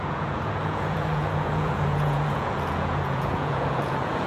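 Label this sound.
vehicle engine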